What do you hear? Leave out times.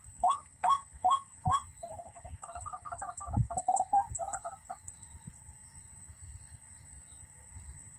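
A rail's call.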